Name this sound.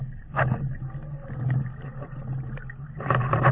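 underwater water noise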